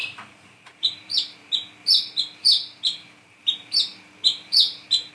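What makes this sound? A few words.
sunbird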